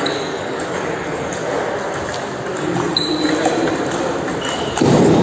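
Table tennis ball clicking off paddles and table during a rally, echoing in a large sports hall, with a couple of short high squeaks. About four and a half seconds in comes a sudden loud burst of noise lasting about a second.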